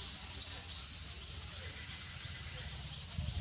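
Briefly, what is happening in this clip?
Steady, high-pitched drone of a forest insect chorus, with a few faint clicks now and then.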